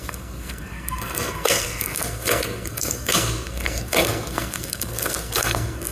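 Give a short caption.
Clay-mixed slime studded with foam beads being kneaded and stretched by hand.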